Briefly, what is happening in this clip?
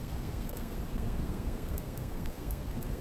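Computer mouse clicking several times, some clicks in quick pairs, over a steady low background hum.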